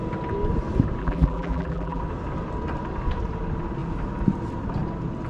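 Alpine coaster sled running along its rail track, heard from the rider's seat: a steady hum with a constant whine and scattered clicks and rattles from the wheels on the rails.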